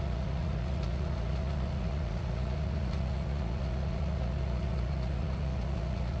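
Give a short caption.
An engine running steadily.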